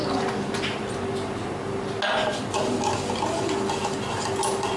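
Hand whisk beating eggs, sugar and vanilla essence in a glass bowl, its wires clicking against the glass roughly three or four times a second from about two and a half seconds in. Just before, a single sharp knock.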